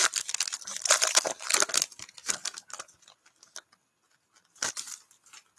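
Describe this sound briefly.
Wrapper of a Panini NBA Hoops trading-card pack crinkling and tearing as it is ripped open by hand. It comes in several bouts of rustling.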